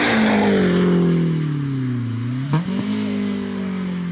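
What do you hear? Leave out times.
BMW E30 rally car accelerating hard.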